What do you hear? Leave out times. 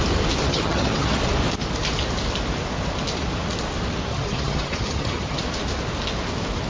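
Heavy rain falling on a wet timber boardwalk.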